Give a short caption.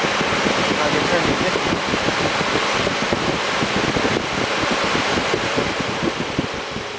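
Electric radiator cooling fan, taken from a mid-1990s Ford Thunderbird and fitted in place of the engine-driven fan, running with a steady loud rush of air.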